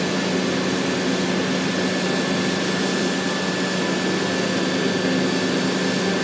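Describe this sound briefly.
Helicopter in cruise flight heard from inside the cabin: the steady drone of the turbine engine and main rotor, with a thin high whine.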